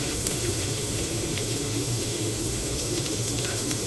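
Cumin seeds frying in hot oil in a kadai, sizzling steadily with a few faint crackles as they are stirred with a wooden spatula.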